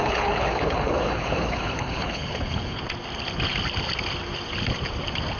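Wind buffeting the microphone and choppy bay water lapping against a fishing kayak's hull, a steady rushing noise.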